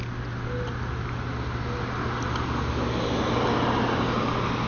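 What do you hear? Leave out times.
A car passing on the road.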